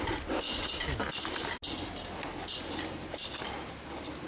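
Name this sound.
cooking pot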